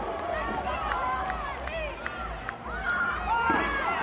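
Several spectators shouting encouragement at a lifter mid-lift, their raised voices overlapping, with a few sharp clicks among them.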